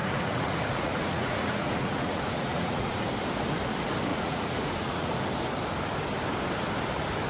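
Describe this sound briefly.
Rocky mountain stream rushing over small cascades, a steady loud water noise.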